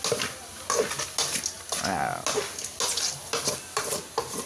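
Metal spatula scraping and clinking against an aluminium pot as chicken pieces are stir-fried in oil, with a steady sizzle under irregular strokes about two to three a second.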